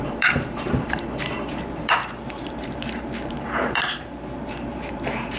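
Metal spoon clinking and scraping against a ceramic bowl while stirring sliced raw chicken in its marinade, with three sharper clinks among softer ticks.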